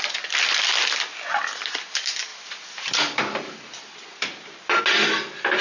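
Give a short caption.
Plastic bag crinkling in several bursts as cut okra is shaken out onto a plate.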